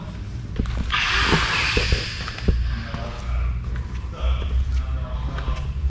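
Handheld camera handling and footsteps over a steady low hum, with a hiss lasting about a second, starting about half a second in, and a few light knocks.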